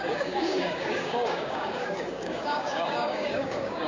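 Background chatter of many overlapping voices in a large room, with a brief laugh at the start.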